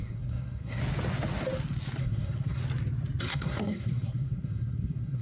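A steady low motor drone, with a rustle a little over half a second in and a short cluster of sharp knocks and scrapes about three and a half seconds in as a plastic PVC pipe is handled.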